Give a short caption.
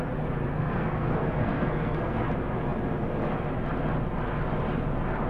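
Loud, steady drone of aircraft engines, a dense low rumble that holds without a break.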